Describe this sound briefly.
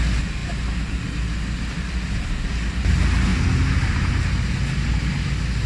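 A low steady background rumble.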